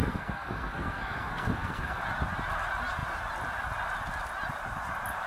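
A huge flock of snow geese calling all at once in flight, a steady, dense din of overlapping honks. Underneath it runs an uneven low thumping that eases off toward the end.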